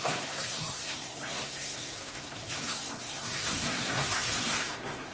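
Kitchen tap running hard, water splashing into a sink; the rush thins out about four and a half seconds in.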